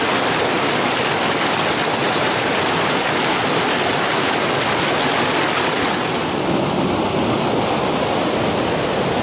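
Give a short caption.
Fast-flowing mountain water rushing steadily, with no distinct splashes or drips.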